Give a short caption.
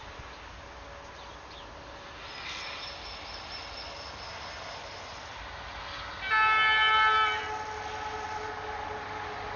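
Horn of the approaching diesel locomotive 65-0950-9 sounding.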